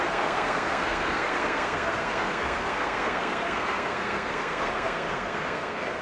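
Live audience applauding after a punchline, a steady clapping that slowly fades toward the end.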